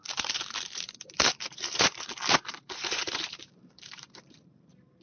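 Foil trading card pack crinkling and tearing as it is ripped open by hand for about three seconds, followed by a few faint clicks of the cards being handled.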